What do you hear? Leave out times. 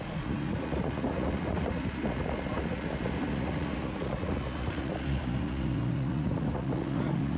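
Motorboat engine running under way, holding steady pitches that step up or down a few times, with wind buffeting the microphone.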